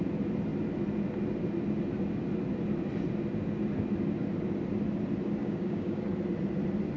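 Steady drone of an airliner's jet engines at taxi power, heard inside the cabin: an unchanging low hum under an even hiss.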